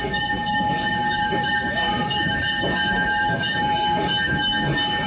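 Train running, with a steady high whine of several held tones over an irregular rumbling noise.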